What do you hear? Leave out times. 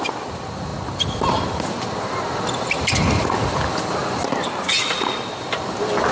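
Tennis ball struck by rackets and bouncing on a hard court during a baseline rally: a string of sharp pops at irregular spacing over a low crowd murmur.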